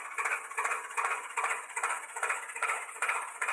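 Tractor engine chugging at a slow, even idle, about two beats a second over a steady hum. Near the end it changes abruptly to a louder, dense continuous running sound.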